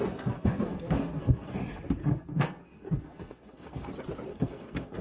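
Irregular thumps, knocks and scuffing from people moving and handling the rescued mountain goat at a shed doorway. The noise is busiest in the first half and quieter after, with two sharp clicks, one about halfway and one near the end.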